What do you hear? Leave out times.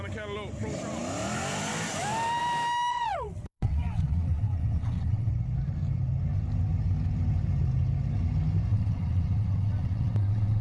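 The engine of a donk drag car on big rims.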